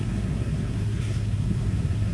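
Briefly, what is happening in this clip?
A steady low mechanical hum that holds level and pitch throughout, with no nail firing or other sudden sounds.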